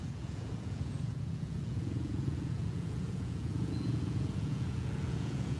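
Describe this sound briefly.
Engines of a group of small motorcycles and scooters running steadily as they ride along together, a continuous hum from the vehicles moving through the street.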